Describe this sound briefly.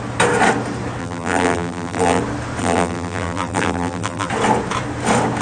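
Black iron pipe tee and nipple being screwed by hand into a gas water heater's control valve.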